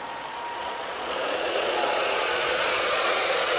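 Radio-controlled fishing boat's water-jet drive running under throttle: a high whine over rushing water, growing louder over the first second or two as the boat speeds up, then holding steady.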